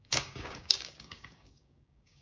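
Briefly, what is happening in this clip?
Hands pressing and poking a thick, glossy slime spread flat on a table, each press giving a sharp sticky pop or click.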